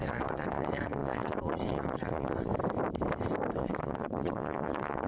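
Strong wind blowing across the camera's microphone, loud and gusty, with constant crackling buffets.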